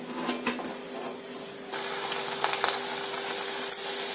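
Hot oil sizzling quietly in a steel kadhai while a puri deep-fries, with a few light metal clinks of a perforated steel slotted spoon against the pan, the sharpest near the end. A steady hum runs underneath.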